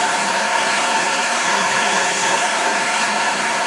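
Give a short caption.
Pan-tilt drive motors of a CCTV camera head running as the head tilts, a steady hum carrying several steady whining tones.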